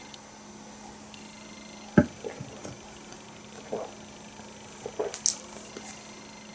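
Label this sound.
beer glass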